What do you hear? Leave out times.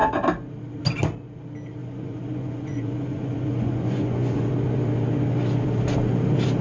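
A few clicks and knocks.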